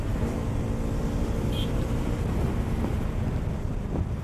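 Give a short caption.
Bajaj Pulsar NS200's single-cylinder engine running while riding, its pitch shifting gently a few times, under a heavy low rush of wind and road noise.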